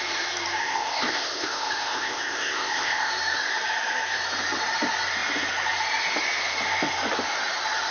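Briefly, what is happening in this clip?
Steady outdoor background hiss with faint steady high tones and a few soft, brief clicks and rustles.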